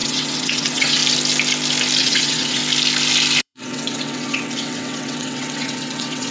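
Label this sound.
frying oil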